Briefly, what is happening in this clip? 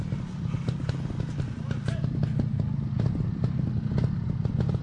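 Trials motorcycle engine revved up and down in pitch several times.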